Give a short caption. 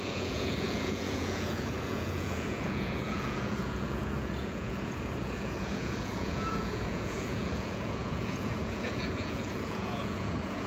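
Road traffic: heavy trucks and cars running and passing, a steady mix of engine rumble and tyre noise.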